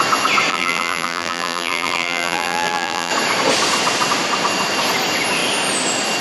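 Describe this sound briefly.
Insects and birds calling outdoors.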